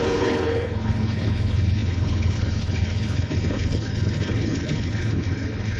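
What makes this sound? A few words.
freight train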